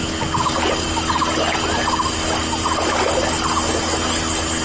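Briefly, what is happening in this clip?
Wildlife ambience.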